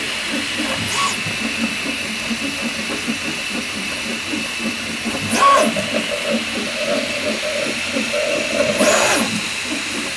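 Prusa i3 MK3S+ 3D printer at work printing small cylinders: its stepper motors buzz and chirp in quickly changing tones under a steady fan hiss with a faint high whine. Three louder swishes come a few seconds apart as the print head moves quickly between the parts.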